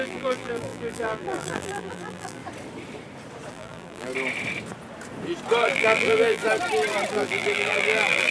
Avenue de Flandre, Paris, France - Flea market sellers [Avenue de Flandre]
Vide grenier brocante Avenue de Flandre.traveling.Pas cher.2 Euros les cds.
voix des vendeurs.Ambiance de rue.Traveling.
Walking across a Flea market Avenue de Flandre.Sellers'voices.street ambiance.Traveling.
/Binaural recording using roland cs10-em pluged into zoom h4n
19 April 2014, 13:21